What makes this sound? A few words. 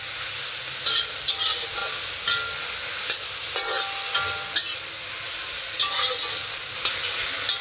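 wok stir-fry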